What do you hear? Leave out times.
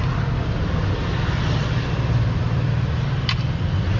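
Steady road traffic rumbling past.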